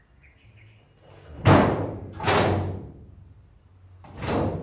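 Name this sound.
bang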